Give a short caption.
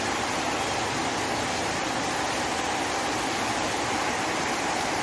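Heavy rain pouring down, a steady even hiss with no let-up.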